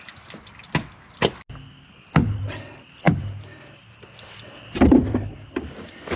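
Hammer knocking wooden stakes into the ground for a makeshift silt fence: about five sharp knocks at uneven intervals, the last a close double.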